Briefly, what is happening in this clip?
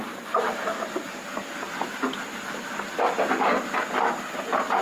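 Whiteboard duster rubbed back and forth across a whiteboard, wiping off marker writing: a run of short, irregular scrubbing strokes.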